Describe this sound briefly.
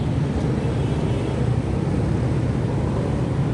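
Steady low rumble of a motor vehicle's engine and road traffic, unchanging throughout, with a few faint short high beeps in the background.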